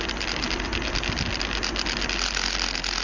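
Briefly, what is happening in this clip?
Steady rushing and rattling noise from moving along an asphalt road with wind on the microphone.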